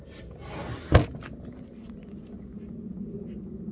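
Handling noise on a bare chipboard speaker cabinet, with one loud knock about a second in. A steady low hum continues behind it.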